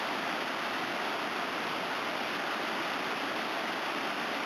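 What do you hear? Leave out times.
Whitewater rapids rushing: a steady, even noise of churning, foaming river water that stays the same throughout.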